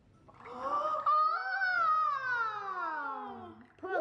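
A high voice drawing out a long wordless 'ooooh', rising in pitch for about a second and then sliding steadily down for about two seconds.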